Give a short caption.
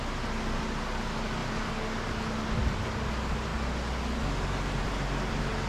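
Steady road traffic noise, a continuous rush with a low hum underneath, broken by a few soft thumps.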